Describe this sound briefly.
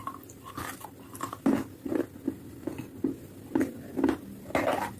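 Pieces of wet chalk coated in paste being bitten and chewed.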